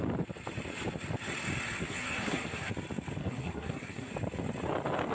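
Wind buffeting the microphone on a moving vehicle, with the vehicle's engine running underneath as a steady rumble.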